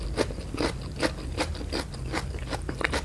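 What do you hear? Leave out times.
Close-miked eating sounds: a person chewing and biting food.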